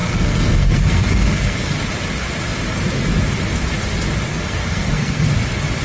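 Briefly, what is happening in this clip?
Steady rain falling in a thunderstorm.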